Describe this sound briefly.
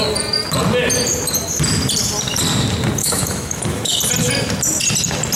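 Basketball dribbling on a gym floor during a game, with many short knocks, over indistinct voices of players and spectators. The sound echoes in a large gym.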